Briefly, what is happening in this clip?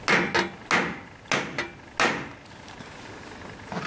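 A small hammer tapping the wooden corner keys of a painting's stretcher to drive them in and tighten a slack canvas.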